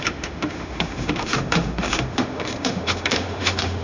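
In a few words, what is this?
hand tool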